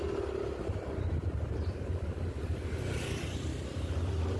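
Motorcycle engine running steadily while riding, with a low rumble and wind rushing over the microphone; a steady engine hum above the rumble fades out about a second in.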